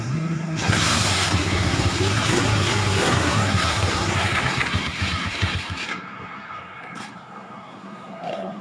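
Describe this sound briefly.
Motorcycle engine running at idle.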